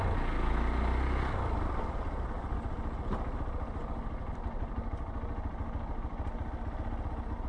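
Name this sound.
motorcycle engine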